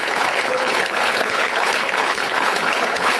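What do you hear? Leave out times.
Large audience applauding steadily and without a break, with a few short calls or whistles rising above the clapping.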